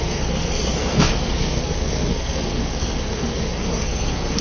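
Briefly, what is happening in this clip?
Steady noise inside a truck cab: the truck's engine running low under a constant hiss.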